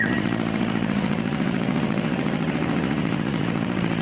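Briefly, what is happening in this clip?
Turboprop aircraft engines running steadily on the ground, an even hum.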